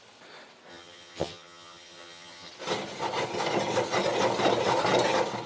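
A single sharp click about a second in, then a steady rubbing, scraping noise from about halfway, from a sauté pan being handled on a gas hob while white wine reduces in it.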